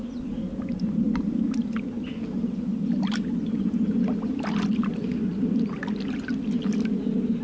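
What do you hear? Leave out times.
Small splashes and drips of water as a mirror carp is lowered into the shallows and released by hand, over a steady low drone.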